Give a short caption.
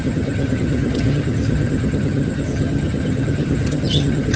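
A steady low machine hum runs throughout.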